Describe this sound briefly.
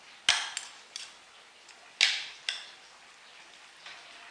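Metal spoon clinking and scraping against a ceramic plate while a diced vegetable salad is tossed in mayonnaise dressing.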